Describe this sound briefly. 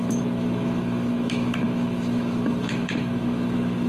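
Steady low electrical hum made of several evenly held low tones, from a CRT television rigged as an oscilloscope with a transistor push-pull amplifier driving its vertical coil.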